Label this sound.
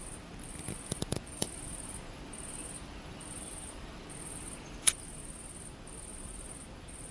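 insect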